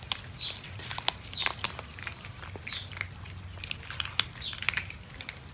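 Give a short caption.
Several cats crunching dry kibble off a wooden plank: a run of small crunches and clicks throughout.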